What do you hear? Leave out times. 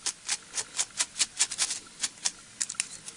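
Fingers and fingernails handling a small foamiran (foam rubber) flower centre.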